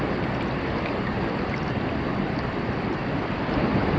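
Soft, steady outdoor noise of wind and gently moving shallow water.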